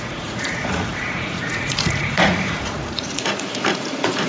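Wooden spoon stirring beef korma gravy in a nonstick kadhai: faint wet squelching and sloshing, with one sharp tap about two and a half seconds in and a few small clicks near the end.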